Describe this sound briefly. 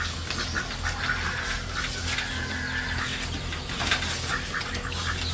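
Poultry calling over and over, with scattered light knocks of bamboo poles being handled.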